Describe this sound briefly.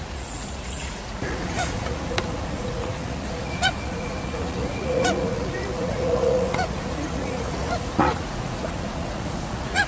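Geese honking.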